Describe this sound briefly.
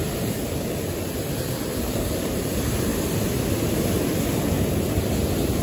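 Ocean surf breaking and washing against a rock jetty: a steady, low rushing noise with no letup.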